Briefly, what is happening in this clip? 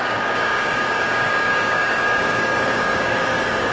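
Outdoor air conditioner condensing unit starting up.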